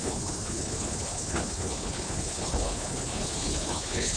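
Steady low rumble and hiss of a busy railway station as a crowd moves up an escalator to the platform, with a few scattered short knocks.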